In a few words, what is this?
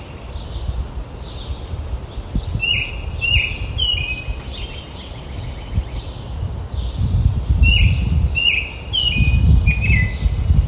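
bird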